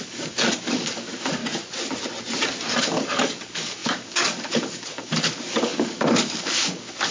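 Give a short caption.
Corrugated cardboard being folded and handled: irregular rustling, scraping and creasing of the box sides and flaps.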